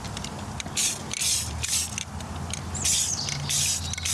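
Aerosol spray-paint can hissing in several short bursts as stripes of coyote-brown paint go on. Its tip is damaged, which makes the paint splatter.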